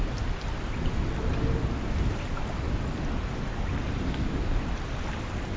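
Steady rushing water noise with a low rumble and faint scattered ticks.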